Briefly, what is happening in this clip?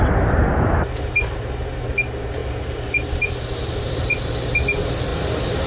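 Maxxair MaxxFan Deluxe roof vent's keypad beeping as its buttons are pressed.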